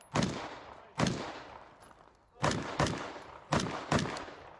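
Six gunshots in a rapid string at uneven spacing, two of them fired as quick pairs less than half a second apart, each shot trailing off in a long echo.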